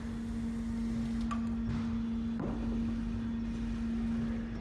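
Foot-pedal semi-automatic round-bottle labelling machine running: its small electric gear motor hums steadily and stops shortly before the end. A few sharp clicks sound, and one louder knock comes about halfway through.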